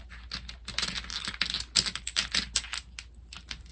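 Double-six dominoes clicking and clattering against each other as they are shuffled in the hands: a quick, dense run of sharp clicks that thins out near the end.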